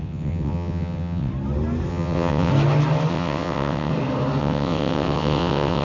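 Two drag-racing cars revving on the start line and then launching hard about two and a half seconds in: a Dodge Charger R/T's Hemi V8 breathing through long-tube headers, and a nitrous-fed turbocharged four-cylinder Ford Mustang EcoBoost. The engine pitch climbs under full throttle, dips briefly near the end as a gear changes, then climbs again.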